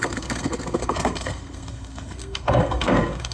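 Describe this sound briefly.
Crushed graham cracker crumbs poured from a plastic food-processor bowl into a frying pan of melted butter, a soft pattering rustle.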